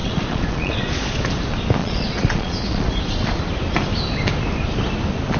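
Footsteps of a walker on a footpath, a few soft steps about half a second to a second apart. Small birds chirp with short, high notes several times in between.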